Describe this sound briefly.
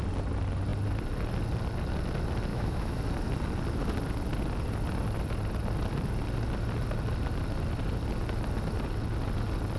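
Rotax engine and propeller of a Zenair 701 STOL ultralight running steadily in flight, with heavy wind rushing over the microphone.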